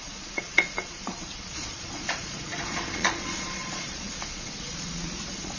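Chopped vegetables sizzling steadily as they sauté in oil in a pan, stirred and scraped with a spatula, with a few sharp clicks of the spatula against the pan.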